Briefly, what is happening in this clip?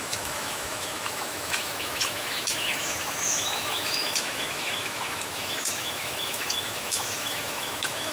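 Outdoor ambience of a steady high hiss, with scattered sharp clicks and crackles as grilled duck is torn apart by hand and chewed.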